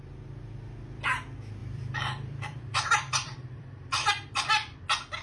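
African grey parrot making a string of short cough-like sounds, about ten in quick succession, over a steady low hum.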